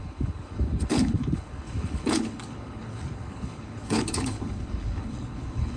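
Three sharp clacks as a Nitto Kohki Atra Ace QA-4000 magnetic drill is handled, the first and last the loudest. A low steady hum sets in during the second half.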